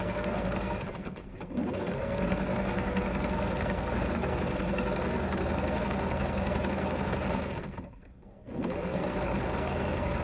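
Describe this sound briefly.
Electric sewing machine running in long stretches. It stops briefly several times, and each time it starts again it spins up with a rising whine before settling to a steady pitch.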